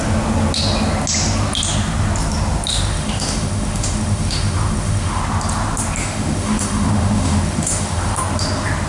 Père-Lachaise, Paris, France - Crematorium Cistern - Père Lachaise Cemetery
Recorded with a pair of DPA 4060s and a Marantz PMD661.